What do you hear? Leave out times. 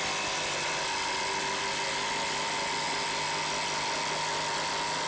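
Ryobi P1870 18V cordless impact driver hammering steadily under load as it drives a long screw into a thick wooden beam. The sound is loud and unbroken.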